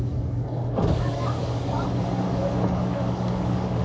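Steady low hum of a car heard from inside the cabin, with a sharp click about a second in, after which a steady hiss of outside noise joins the hum.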